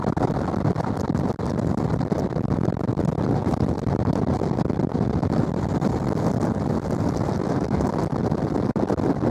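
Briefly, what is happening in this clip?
Steady running noise of an Intercity 125 train moving along the line, mixed with a rush of wind on the microphone held out of the train's window.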